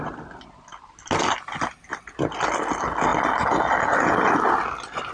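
Clear plastic shrink-wrap crinkling and crackling as it is pulled off a cardboard tea box, with one sharp crackle about a second in and a longer spell of steady crinkling in the second half.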